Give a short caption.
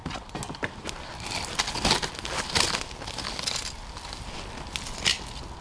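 Small campfire of thin split kindling crackling with irregular sharp snaps as the sticks are shifted in it.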